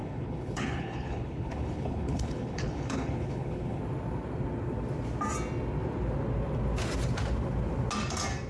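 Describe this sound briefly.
Perforated stainless steel skimmer clinking against a stainless steel pot about a dozen times, each clink with a short metallic ring, while a doughnut fries in hot oil with a steady sizzle.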